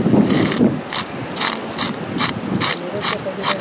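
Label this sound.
fish scaler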